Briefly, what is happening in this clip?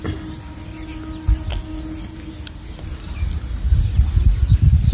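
Parts of a dismantled Hitachi C7SS circular saw being handled on a concrete floor: a few light knocks and clicks as the green plastic motor housing and metal parts are moved.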